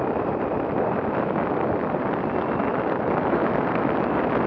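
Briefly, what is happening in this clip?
Enduro motorcycle ridden along a dirt trail, heard from a rider-mounted action camera.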